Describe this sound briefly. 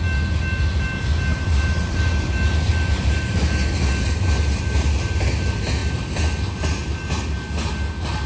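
Freight train cars rolling past.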